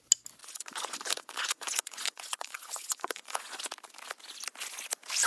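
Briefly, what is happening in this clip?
A bootlace being worked loose and pulled through the eyelets of a suede hiking boot: a dense run of small scratchy, crunching ticks.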